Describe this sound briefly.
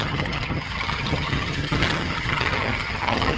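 Santa Cruz Megatower mountain bike descending a rocky enduro trail fast: continuous rattle and clatter of tyres and frame over stones and roots, with many small knocks.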